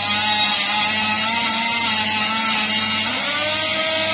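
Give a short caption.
Ryobi rotary tool running at speed through its flexible shaft, the bit deburring the inside of a freshly cut EMT conduit end.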